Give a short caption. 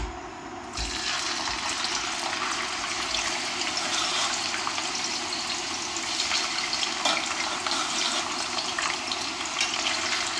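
Par-boiled potato fingers deep-frying in hot vegetable oil.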